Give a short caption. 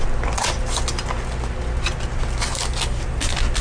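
Sealed trading-card box packaging being opened and handled: scattered tearing and crinkling of wrapper and cardboard.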